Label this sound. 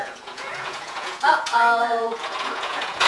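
basket lid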